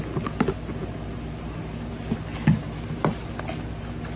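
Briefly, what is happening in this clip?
A cardboard product box being handled and opened by hand: scattered taps, clicks and short rustles as the box is turned over on the table and its hinged flap lid lifted. A few sharper knocks stand out.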